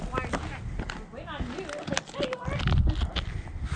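Short scuffs, taps and scrapes of hands and hiking shoes on granite as two people climb over the boulders, with faint voices in the background.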